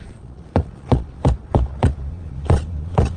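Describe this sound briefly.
A boot kicking at the base of a loose concrete block foundation wall.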